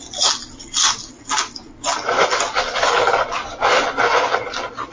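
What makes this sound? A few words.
chips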